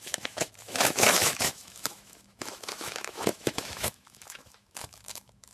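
Mailing envelope being torn open and crinkled by hand, with crackling rustles and a loud burst about half a second in. It quiets near the end as the Blu-ray case comes out.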